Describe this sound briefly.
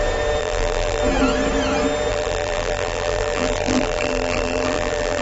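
Alfawise U10 FDM 3D printer printing.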